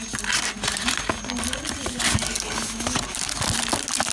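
Clear plastic packaging bags crinkling as hands handle the accessories in a cardboard speaker box, with scattered small clicks and taps. The crinkling gets busier about three seconds in.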